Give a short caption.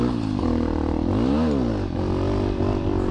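Honda CRF250L dirt bike's single-cylinder four-stroke engine under way on a dirt trail, revving up and down.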